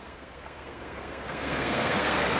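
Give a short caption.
Small waves breaking and washing up a sandy beach.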